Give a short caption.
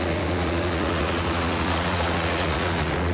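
Diesel engines of farm tractors running as a line of them drives past one after another: a steady, loud low drone whose engine note changes as each tractor comes by.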